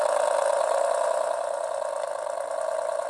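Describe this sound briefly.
Diesel truck engine sound from an RC truck's Kenworth sound unit, played back through a tiny metal-cone speaker: running steadily, thin and tinny with almost no bass.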